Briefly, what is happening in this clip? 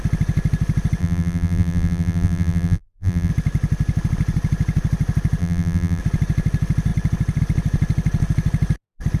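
A crane's engine running steadily with a fast, even beat.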